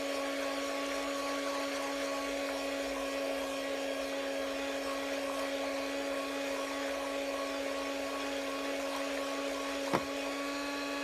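Electric hand mixer running at a steady pitch, its beaters whisking soapy water into foam in a plastic bucket. There is a single sharp knock about nine and a half seconds in. Near the end the motor is switched off and its whine falls away as it winds down.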